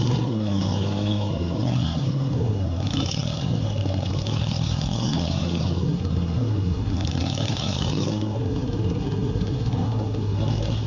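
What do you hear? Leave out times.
Dodge M37 military truck's engine running steadily at low speed, revved up and back down briefly several times, with hiss rising and falling over it now and then.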